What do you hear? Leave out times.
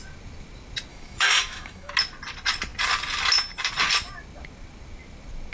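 Steel chuck parts (screws and jaws) clinking and scraping against each other and a metal tray as they are handled and picked out.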